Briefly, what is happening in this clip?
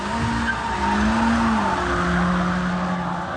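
Car doing a burnout: spinning tyres squeal and hiss loudly while the engine is held at high revs.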